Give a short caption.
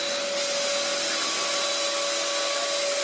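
Driverless Circle Line MRT train pulling into the underground station behind the platform screen doors: a steady whirring hiss with faint, level whining tones.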